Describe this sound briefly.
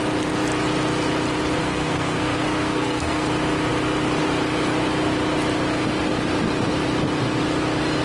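Rushing floodwater from the swollen DuPage River pouring over a riverside walkway, with wind on the microphone.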